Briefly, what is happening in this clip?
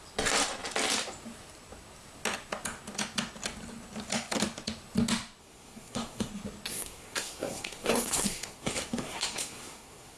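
Loose plastic LEGO bricks clicking and clattering irregularly as a hand rummages through a pile of pieces on a tabletop and fits bricks onto a build.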